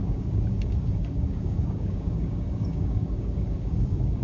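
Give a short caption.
Steady low rumble of a car's engine and tyres while driving, heard from inside the car, with a few faint clicks now and then.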